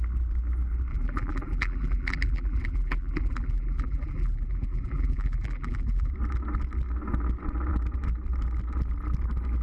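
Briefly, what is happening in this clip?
Mountain bike riding a bumpy dirt forest trail, heard from a camera mounted on the rider or bike: a steady low rumble of wind and vibration on the microphone, with frequent rattles and clicks from the bike over the ground.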